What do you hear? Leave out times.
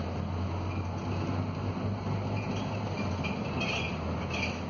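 Scania DC9 230 hp five-cylinder diesel of a K230UB city bus pulling under load uphill, heard from inside the cabin: a steady low engine drone whose pitch steps down and back up a few times, over road noise.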